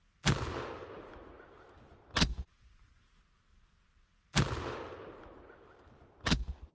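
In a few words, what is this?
shotgun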